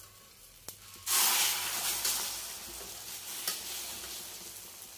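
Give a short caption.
An egg-coated paratha is flipped onto a hot iron tawa.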